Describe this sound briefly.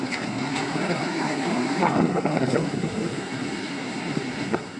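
Engine of a Toro out-front riding mower running steadily as it drives across grass.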